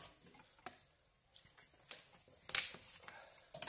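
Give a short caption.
Kitchen knife cutting into raw chestnut shells on a wooden cutting board: irregular sharp clicks and short scrapes as the blade bites the hard shell and taps the board. The chestnuts are being scored so the shell will come away during cooking.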